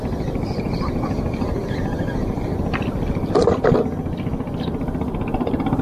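A boat's motor running steadily under a low wash of noise, with one short louder sound about three and a half seconds in.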